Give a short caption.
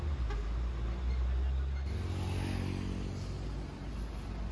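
Heavy diesel trucks running slowly in traffic, with a deep engine rumble.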